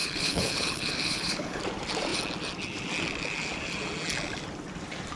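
Sea surf and wind on the microphone, an even rushing noise, with a steady high-pitched whine that stops about a second in and comes back more faintly for a second or so later.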